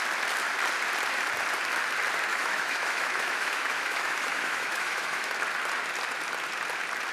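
Audience clapping steadily, easing off slightly near the end.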